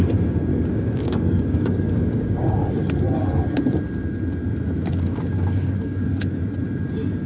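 Cabin noise of a Mercedes-Benz W202 driving on a wet road in rain: a steady low rumble of engine and tyres, with scattered sharp ticks.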